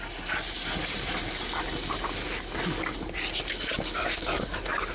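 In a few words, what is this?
dog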